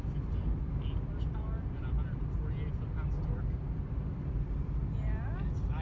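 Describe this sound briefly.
Car cabin noise while driving, a steady low rumble of road and engine.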